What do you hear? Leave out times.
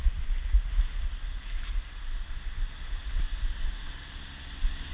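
Wind buffeting the microphone of a back-mounted action camera, a low gusty rumble.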